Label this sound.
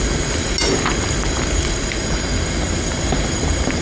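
tongs on pot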